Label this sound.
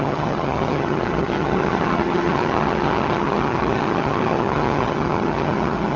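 sports car engine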